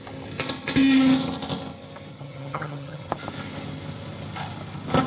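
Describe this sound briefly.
Amplified electric guitar played as experimental noise: scraped, struck and buzzing sounds in irregular bursts with scattered clicks, rather than chords or a steady beat.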